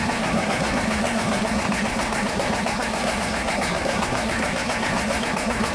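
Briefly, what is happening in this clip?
24-horsepower stationary diesel engine running steadily, belt-driving a 6-inch Kawamoto water pump for irrigation: an even engine drone with a fast, regular pulse.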